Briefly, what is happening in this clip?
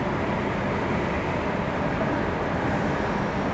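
Semboku Rapid Railway electric commuter train rolling slowly, heard from inside the front of the train: a steady rumble of wheels on rail and running gear.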